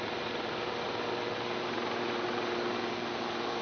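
Sikorsky S-61 firefighting helicopter flying overhead: its turbines and rotor give a steady hum with a few held tones over a hiss, slightly louder partway through.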